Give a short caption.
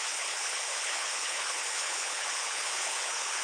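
Rushing water.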